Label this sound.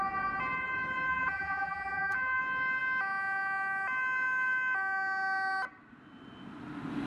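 ambulance siren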